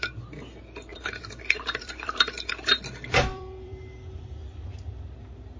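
A metal spoon stirring sugar and water in a Pyrex glass measuring cup, clinking rapidly against the glass, ending with one louder clink that rings briefly about three seconds in.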